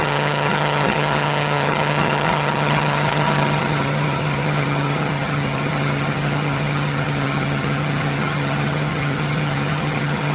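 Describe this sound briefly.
Kohler K341 single-cylinder cast-iron engine on an Allis Chalmers 416 garden tractor, running steadily at speed to drive the composter attachment.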